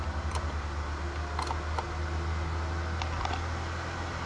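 A few sharp metallic clicks from a ring spanner working the positive terminal clamp on a car battery, over a steady low hum.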